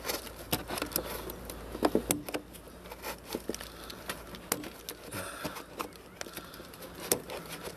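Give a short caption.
Irregular clicks, knocks and scrapes of a gloved hand working at a heater core hose coupler, rocking it to work it loose, over a low steady hum.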